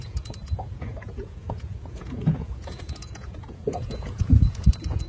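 Spinning fishing reel clicking in quick runs of ticks while a fish is played on a bent rod, with a few dull knocks about four and a half seconds in.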